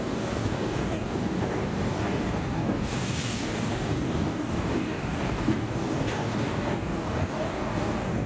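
R32 subway train running past along the station platform: a steady rumble with wheels clacking over the rails, and a brief hiss about three seconds in.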